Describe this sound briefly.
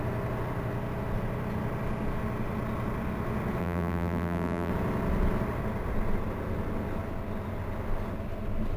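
A Mercedes-Benz Citaro Facelift city bus's diesel engine running.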